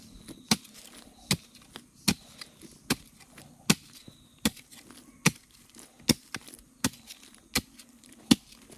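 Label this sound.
hoe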